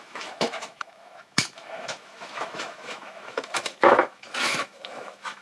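Scattered light clicks, knocks and rustling of things being handled and moved, with a sharp click about one and a half seconds in and a louder knock around four seconds in.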